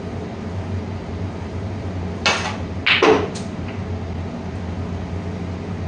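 Snooker balls on a long pot: a sharp clack of ball striking ball about two seconds in, then a quick cluster of knocks as the red drops into the far pocket. A steady low hum runs underneath.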